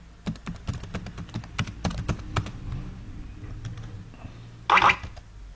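Computer keyboard typing: irregular key clicks over a low steady hum, with one louder burst about five seconds in.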